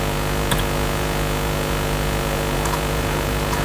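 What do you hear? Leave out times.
Computer keyboard being typed on in slow, scattered keystrokes, over a steady low electrical hum.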